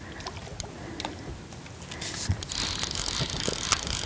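Fly reel's ratchet drag clicking as a hooked fish pulls line, growing louder and denser about halfway through.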